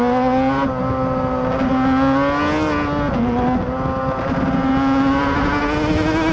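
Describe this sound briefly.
Suter MMX 500 two-stroke V4 racing engine running hard on track. Its pitch climbs slowly as the bike accelerates out of a long corner.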